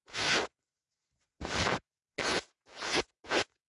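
ASMR ear-cleaning sounds, close-miked: about five short, scratchy rubbing strokes, each under half a second, with dead-silent gaps between them.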